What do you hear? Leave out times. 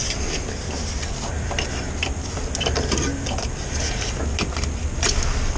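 Hand ratchet and socket clicking in short, irregular runs as a fastener is worked under the truck, with small metal clinks from the tool.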